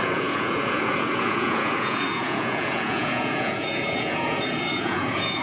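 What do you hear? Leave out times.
Heavy truck's diesel engine running loudly at close range, a steady, unbroken rumble and hiss.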